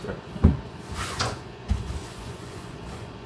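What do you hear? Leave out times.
Tarot cards being handled and shuffled by hand: a few soft slides and taps of the deck.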